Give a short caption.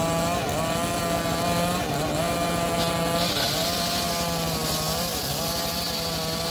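Engine-powered wood saw running and cutting timber.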